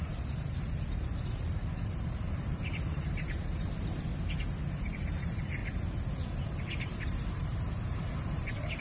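Swamp ambience: a steady low rumble under a steady high-pitched hiss, with a bird's short chirping calls several times.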